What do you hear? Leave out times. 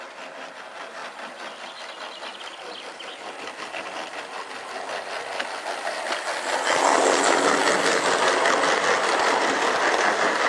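Model trains running on a garden railway, their wheels rolling along the track.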